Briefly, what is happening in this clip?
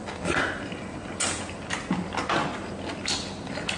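Wooden chopsticks clicking and scraping against a stainless steel bowl as rice and noodles are shoveled into the mouth, mixed with slurping and chewing. The clicks come irregularly.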